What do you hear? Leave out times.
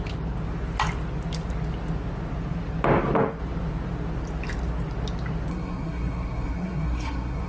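A ladle scoops kimchi stew from a pot and pours it into a bowl, with soft dripping and splashing of liquid.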